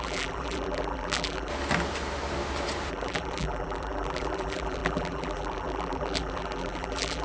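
Small irregular metallic clicks of a hand tool working the bolts of a two-stage hydraulic pump housing as it is tightened down, over a steady low hum.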